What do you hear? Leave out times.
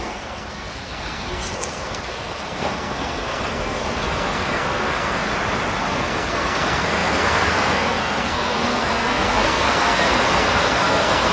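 Street traffic noise with an articulated electric tram approaching on street track, its running noise on the rails growing steadily louder.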